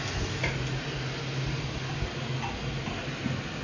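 A steady low mechanical hum with an even hiss over it, with two faint clicks in the first second.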